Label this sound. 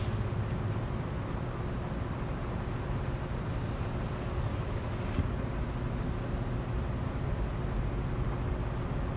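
car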